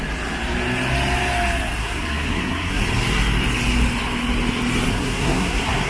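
A car engine running on a rain-wet street, a low rumble with a faint steady hum, over the even hiss of rain and wet road noise. It swells a little in the middle.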